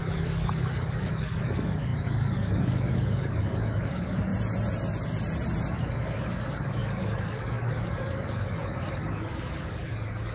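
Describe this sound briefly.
Steady low rumble of a vehicle's engine and road noise, heard from inside the vehicle.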